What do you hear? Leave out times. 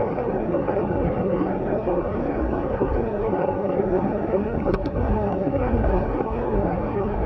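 Steady rush of wind and tyre noise from a moving bicycle, picked up by a handlebar- or helmet-mounted action camera in its housing.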